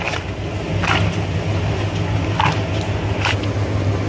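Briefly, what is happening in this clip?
Handling noise.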